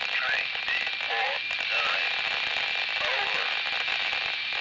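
Railroad hotbox detector's automated voice announcement heard through a handheld two-way radio's speaker. The words are broken up by static hiss and a steady high whine, and the transmission cuts off abruptly at the end.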